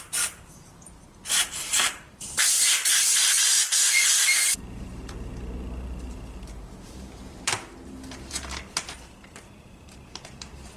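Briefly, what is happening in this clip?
Aerosol solvent cleaner sprayed onto moped engine parts: a few short bursts.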